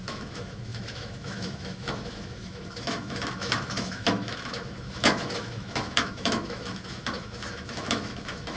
berlin, friedelstraße: backyard window - the city, the country & me: backyard window, snowmelt, water dropping on different window sills
snowmelt, water dropping on different window sills, recorder inside of a double window
the city, the country & me: february 3, 2010